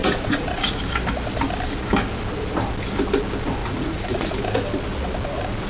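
Irregular small plastic clicks and taps as a dash camera and its cable plugs are handled, the loudest near the start and about two seconds in, with a quick pair of clicks a little after four seconds.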